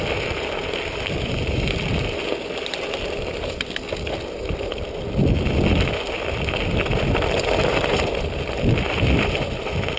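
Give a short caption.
Univega Terreno 100 hybrid bike rolling fast over a gravel dirt track: tyre noise on loose stones with frequent sharp clicks and rattles over bumps, and wind buffeting the camera microphone in low gusts.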